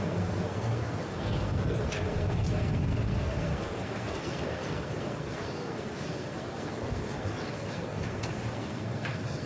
Rue de lEtoile, Uccle, Belgique - finally peace 6
22 March 2020, ~10:00